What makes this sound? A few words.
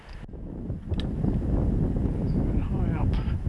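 wind noise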